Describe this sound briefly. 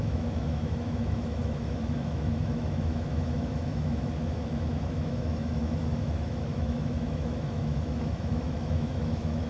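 Steady low rumbling hum that does not change.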